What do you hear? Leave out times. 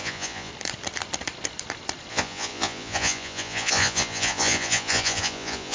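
Lock picking on an ERA discus padlock's four-pin core.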